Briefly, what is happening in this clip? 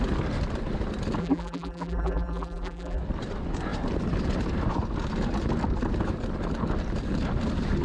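Mountain bike riding down a dirt singletrack: continuous tyre and rolling noise with frequent knocks and rattles of the bike over bumps, under a steady rush of wind on the microphone.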